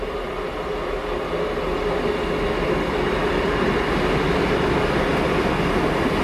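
Class 158 diesel multiple unit approaching along the line, its running noise growing steadily louder as it nears.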